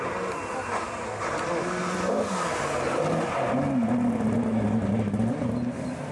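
Small rally car accelerating hard up the stage and passing close by, its engine revving high; the pitch climbs, drops once, then holds high as the car goes past, and fades near the end.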